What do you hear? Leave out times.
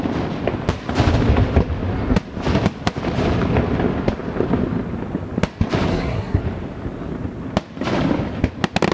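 Aerial fireworks shells bursting: a long irregular series of sharp bangs, some in quick clusters, over a continuous low rumble.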